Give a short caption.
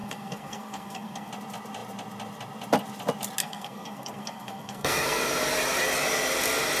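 A few sharp clicks from plastic film being pressed onto tape.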